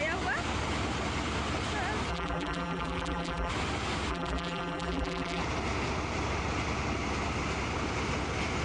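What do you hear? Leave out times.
Motorised paddy thresher running at full speed as bundles of harvested rice are fed into its drum: a loud, steady machine din with a low hum.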